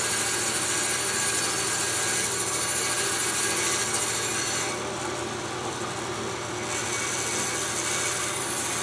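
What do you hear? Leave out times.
Bandsaw running with its blade cutting through the solid rubber tread of a Land Pride finish-mower wheel. The wheel is turned by hand against the blade to trim the worn, chipped tread to a narrower profile.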